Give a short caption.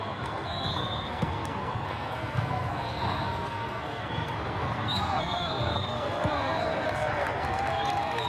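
Volleyball being struck and bouncing in a rally, with sharp hits scattered through a steady din of crowd chatter and player voices echoing in a large indoor hall.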